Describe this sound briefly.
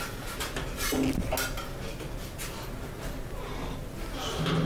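Hand-stitching a buttonhole in cotton kurta cloth: thread drawn through the fabric and the cloth rubbing and rustling under the hands, in a few short strokes.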